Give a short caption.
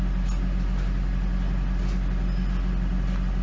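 A steady low hum with occasional faint clicks as the plastic radio-control transmitter case is handled and the screws of its back cover are undone with a screwdriver.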